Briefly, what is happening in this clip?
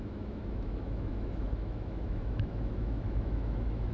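Steady road noise inside a moving car's cabin: a deep, even rumble of tyres and engine at highway speed.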